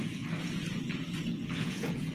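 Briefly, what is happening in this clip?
Plastic fidget spinners spinning on a wooden tabletop, a steady low whirr.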